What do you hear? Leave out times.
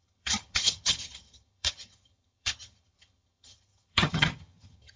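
A tarot deck being shuffled overhand by hand: short papery swishes of cards sliding between the hands, coming in separate bursts.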